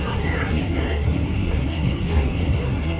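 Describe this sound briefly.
Engines running steadily under a crash rescue, with rescuers' voices talking in the background.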